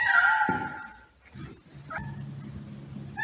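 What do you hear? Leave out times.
Domestic cat meowing.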